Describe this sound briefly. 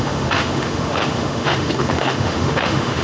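A person chewing a mouthful of food close to a clip-on microphone: a run of short, irregular wet clicks and smacks, fairly quiet.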